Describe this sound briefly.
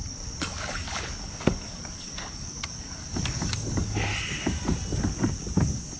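Water lapping and slapping against a fishing kayak's hull.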